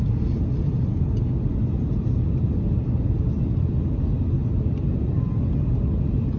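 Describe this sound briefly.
Airbus A330-300 cabin noise: a steady, loud low rumble of engines and rushing air, heard from a passenger seat.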